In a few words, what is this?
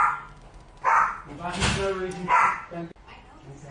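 dog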